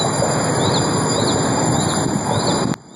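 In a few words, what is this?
bird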